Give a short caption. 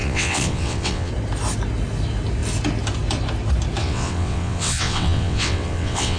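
Cat chattering at a bird it is watching: a scattering of short, sharp clicks at uneven intervals, the sound of prey excitement.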